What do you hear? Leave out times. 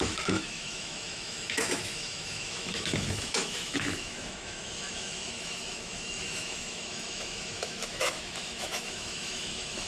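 Tools and containers being handled on a workbench.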